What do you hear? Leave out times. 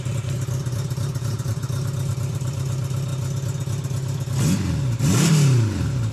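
1985 Honda Gold Wing GL1200's flat-four engine running through a MAC aftermarket exhaust: idling steadily.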